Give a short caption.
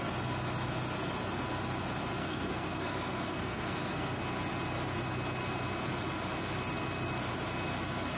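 First-generation Generac home standby generator engine running steadily under its mechanical governor, with a steady hum, while the generator puts out about 240 volts.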